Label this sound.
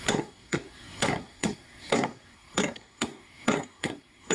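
hammer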